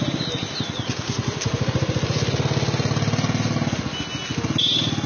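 A small motor vehicle's engine running close by, a low, rapid pulsing note that grows louder in the middle. A short, sharp high-pitched sound comes about four and a half seconds in.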